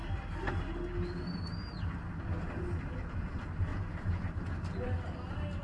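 Steady low rumble of a car's engine and tyres heard from inside the cabin as the car creeps along at walking pace. A few faint whistle-like tones sit on top, one rising and holding high about a second in.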